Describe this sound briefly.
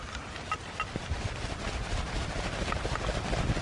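Wood chips and charcoal crackling and ticking as they burn in a small stainless-steel Solo Stove twig stove.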